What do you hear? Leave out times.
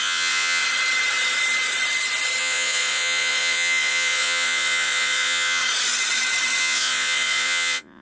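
Handheld hair dryer running.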